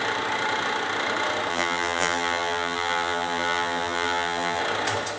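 Small portable metal-cutting band saw running steadily, its electric motor humming under the whir of the blade. Near the end it is switched off and quickly runs down.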